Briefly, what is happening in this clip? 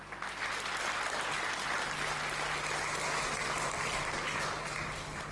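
Audience applauding.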